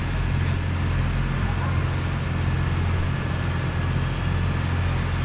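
Diesel engine of a large green John Deere farm tractor running steadily at low speed as the tractor rolls slowly forward, a steady low hum.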